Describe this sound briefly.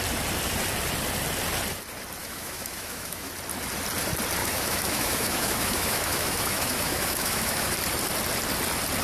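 Steady rain and muddy rainwater running down an asphalt road.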